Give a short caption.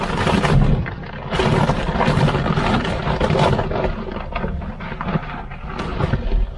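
Irregular rustling, scraping and knocking of hands handling things at a wooden, wire-mesh rabbit hutch while pellet feed is fetched.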